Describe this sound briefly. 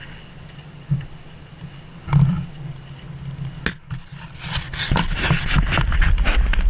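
An upturned canoe carried overhead on a portage, its hull knocking and scraping, over footsteps on a wooden footbridge. A few isolated knocks come first.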